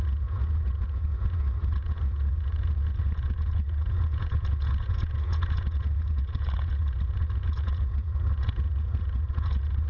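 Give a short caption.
Steady low wind buffeting on the microphone of a camera mounted on a mountain bike riding downhill, mixed with the tyres rolling over gravel and faint rattling of the bike.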